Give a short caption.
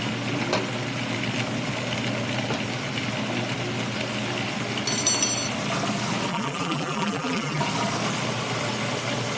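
Electric food processor running steadily, chopping Roma tomatoes down into a thin salsa.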